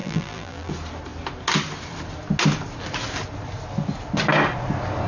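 Interior liner pads being pulled out of a SHOEI Z-7 full-face helmet: several sharp plastic clicks and knocks of snap fasteners and the shell being handled, the loudest about four and a half seconds in.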